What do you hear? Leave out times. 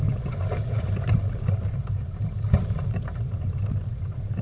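Water rushing and splashing along the twin hulls of a Prindle 16 catamaran under sail, with wind rumbling on the microphone.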